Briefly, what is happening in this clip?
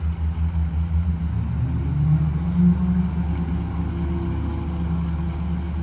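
Large vehicle engine running with a low, even throb.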